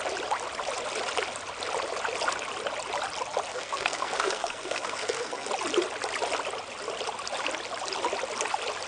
Mont-Saint-Guibert, Belgique - The river Orne
Recording of the river Orne, in a pastoral scenery.
Recorded with Lu-Hd binaural microphones.